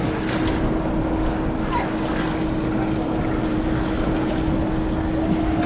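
A small fishing boat's motor running steadily, a constant hum over a low rumble of wind and water.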